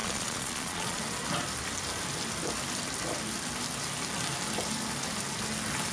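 Chicken curry with potatoes sizzling steadily in a steel pan on a gas burner. A few soft taps come as potato cubes are added, and the spatula stirs the pan near the end.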